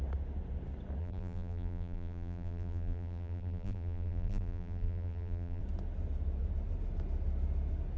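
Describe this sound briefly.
Liugong single-drum road rollers running as they work the road bed, a steady deep rumble.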